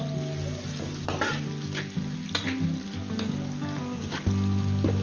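Shredded aromatics, garlic and dried red chilies sizzling in hot oil in a wok, stir-fried with a spatula that scrapes and clinks against the pan several times.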